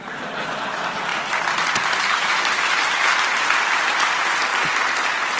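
Large audience applauding, a dense patter of many hands clapping that swells over the first couple of seconds and then holds steady.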